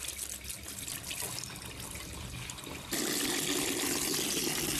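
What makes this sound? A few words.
tap water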